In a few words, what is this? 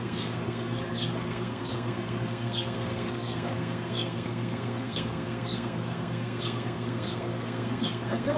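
bird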